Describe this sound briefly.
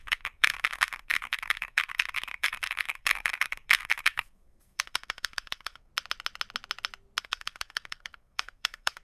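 Fast typing on a modded Monsgeek M1W mechanical keyboard. It has lubed Gateron Baby Raccoon linear switches, a polycarbonate plate, case, plate and PE foam, a tape mod, and Keychron cherry-profile keycaps.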